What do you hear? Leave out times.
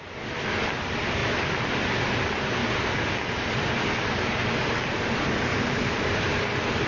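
Müller Martini automatic book thread-sewing machine running, a loud, dense and steady mechanical clatter.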